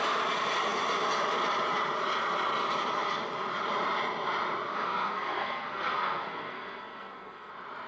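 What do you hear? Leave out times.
Thai Airways Boeing 777-200ER's twin jet engines at full power during its climb-out after takeoff.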